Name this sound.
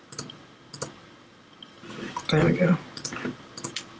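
keyboard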